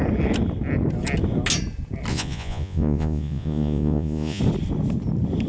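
Wind buffeting the microphone over the rumble of a bakkie moving along a bush track, with a few sharp clicks and knocks in the first half.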